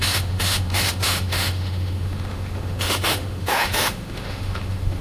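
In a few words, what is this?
aerosol spray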